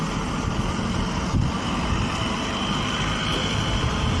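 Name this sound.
hay baler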